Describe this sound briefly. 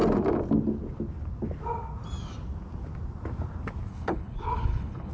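A wheelbarrow with an orange plastic tub and a metal frame being handled on pavement.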